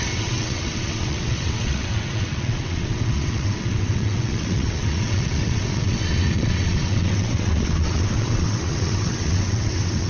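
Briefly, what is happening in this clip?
Freight trains on the line.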